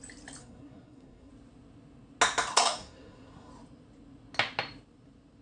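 Kitchenware being handled: a cluster of sharp clinks and clatters about two seconds in and another about two seconds later, over a faint steady hum. A brief faint trickle of water poured into a stainless saucepan comes just at the start.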